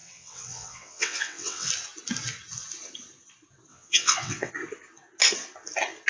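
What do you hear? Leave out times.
A person chewing ribs with the mouth close to the microphone: wet smacking, sucking and clicking mouth sounds at irregular intervals.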